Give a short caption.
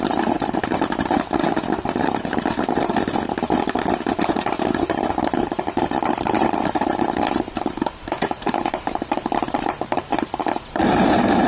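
Dozens of plastic cap-gun ring caps going off on hot grill charcoal.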